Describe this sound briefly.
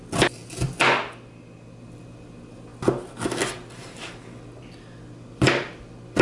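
Chef's knife slicing through onion and jalapeño peppers and knocking on a wooden cutting board.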